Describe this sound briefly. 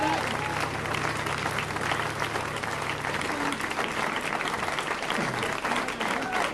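Audience applauding, with a few voices calling out over the clapping.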